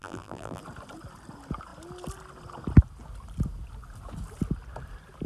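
Canoe paddling on a river: paddle strokes and water splashing and lapping against the hull at irregular moments, with a single sharp knock about two and a half seconds in.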